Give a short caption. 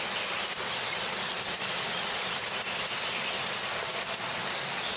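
Northern cardinal fledgling calling.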